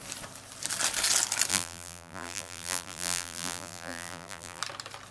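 Shiny gift wrapping paper being torn and crumpled by hand as a present is unwrapped: irregular rustling and tearing, most dense about half a second in.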